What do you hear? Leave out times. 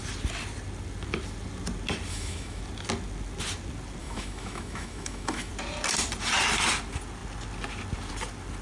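Handling noises from loading a CD into a laptop's disc-drive tray: several sharp plastic clicks and short scraping rustles.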